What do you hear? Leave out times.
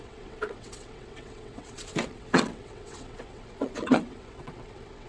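Scattered metallic clinks and knocks as tools and steel parts are handled on a riding mower's cutting deck.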